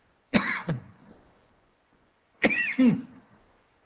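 A person coughing twice: two short, sharp coughs, one about half a second in and one a little under three seconds in.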